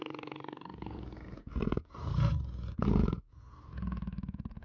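A big cat's rasping growl, broken about two seconds in by three short, loud roaring grunts about half a second apart, then rasping again near the end.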